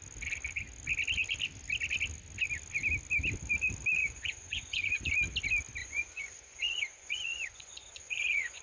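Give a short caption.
Outdoor birdsong: many short, quick bird chirps and twitters throughout, over a steady high-pitched insect trill.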